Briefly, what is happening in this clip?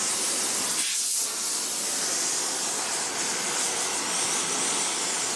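Oxy-propane brazing torch flame hissing steadily as it heats bronze bearing halves, with a propane gas ring burning under the work. The hiss dips briefly a few times.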